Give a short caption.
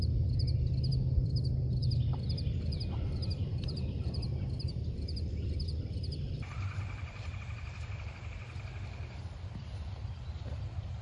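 Outdoor ambience of birds calling over a steady low rumble.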